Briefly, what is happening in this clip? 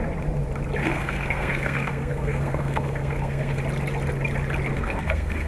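Classic-style electric runabout manoeuvring at low speed.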